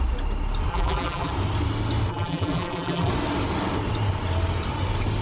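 School bus engine running and road noise, heard from the driver's seat as the bus drives along: a steady low rumble.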